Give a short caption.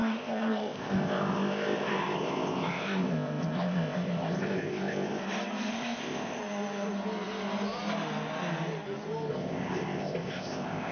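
Rallycross race cars' engines, a BMW 3 Series and a Ford Focus among them, revving hard through a corner section, their engine notes rising and falling repeatedly as the drivers work the throttle and shift gears.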